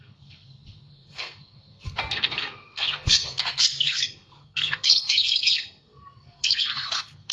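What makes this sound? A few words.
budgerigar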